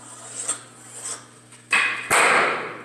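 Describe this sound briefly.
Weight plate being pulled off a barbell sleeve.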